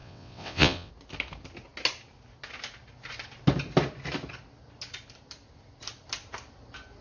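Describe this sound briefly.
Tools and turbo parts knocking and clattering on a metal workbench.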